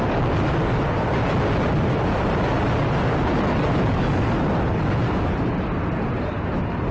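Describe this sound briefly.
Loud, steady roar of a busy city crossing, crowd and traffic together, so loud that it overloads the small camera microphone. It starts abruptly at a cut.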